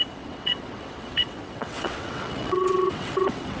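Cordless telephone handset beeping as a number is dialled: three short, high keypad beeps in the first second and a half. Near the end comes a longer, lower two-pitch tone, followed by a short one.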